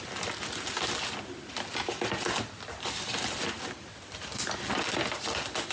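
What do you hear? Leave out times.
Hands handling cross-stitch projects and their materials: irregular rustling with scattered light clicks, in several short bursts.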